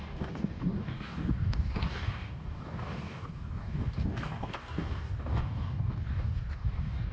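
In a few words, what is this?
kayak paddling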